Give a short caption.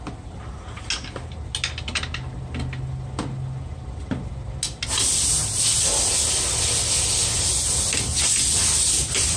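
Irregular metal clicks and knocks of a pry tool worked against the CV axle and transmission to pry the right front axle out.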